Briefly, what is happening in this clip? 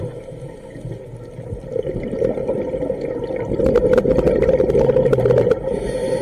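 A scuba diver breathing through a regulator underwater, heard through the camera housing: a long rush of exhaled bubbles.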